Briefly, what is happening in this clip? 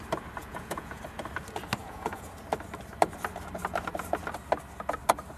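Phillips screwdriver driving small bolts into the plastic back cover of a car's centre-console armrest: scattered light clicks and taps of metal on plastic over a steady low hum.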